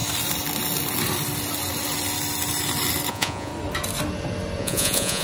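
Electric arc welding on a steel truck wheel rim: the arc crackling and sizzling steadily. It stops about three seconds in, then strikes up again about a second and a half later.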